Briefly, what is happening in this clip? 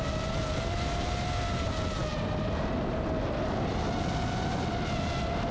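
FPV drone's motors and propellers whining at a steady, slightly wavering pitch as the throttle shifts, over a rush of air.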